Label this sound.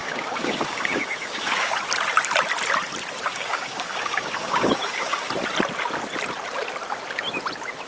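water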